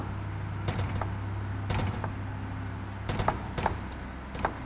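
Chalk tapping and scratching on a blackboard while a word is written by hand, in short irregular strokes with small gaps between them.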